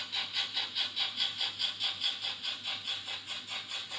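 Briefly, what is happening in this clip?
Märklin model steam train running, with a fast, even, rhythmic hissing pulse and a steady low hum underneath.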